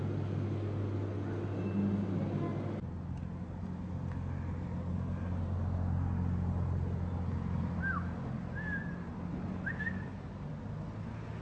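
Background ambience with no speech: a steady low hum, then, after an abrupt change about two and a half seconds in, a steady low outdoor drone like distant traffic, with three short high chirps two-thirds of the way through.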